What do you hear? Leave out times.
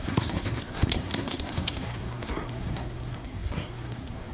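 A ridden horse's hoofbeats at a trot on soft arena footing.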